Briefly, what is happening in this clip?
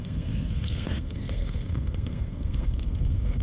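Log campfire crackling quietly, with scattered sharp pops.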